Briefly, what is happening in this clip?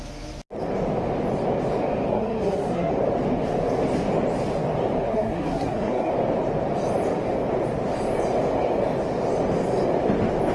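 Moskva-2020 metro train heard from inside the car as it runs through the tunnel: a loud, steady rumble of wheels and running gear.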